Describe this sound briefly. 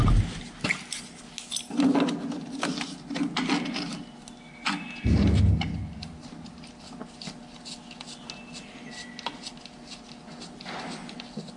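Hand tools working the ignition coil's mounting bolt and nut on a Ford 8N tractor.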